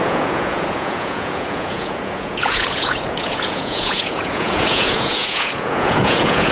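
A thin wash of surf running over and draining through a beach of broken seashells. A steady wash at first, then from about two and a half seconds in, a string of hissing surges about a second apart as the water fizzes through the shells.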